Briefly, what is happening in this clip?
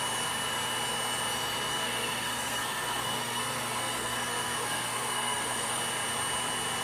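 Electric podiatry nail drill with a rotary burr running steadily, a constant high whine over a rushing hiss, as it grinds thickened toenails down to thin and smooth them.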